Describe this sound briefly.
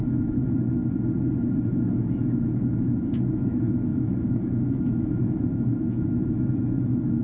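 Steady cabin noise inside a Boeing 767-400ER airliner in flight: a deep, even rush of airflow and engine sound, with a thin steady whine above it.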